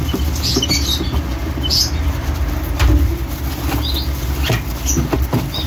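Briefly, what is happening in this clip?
Hamsters running and scrabbling in a red plastic exercise wheel: a patter of small feet and the spinning wheel rattling over a low rumble, with many scattered clicks and taps.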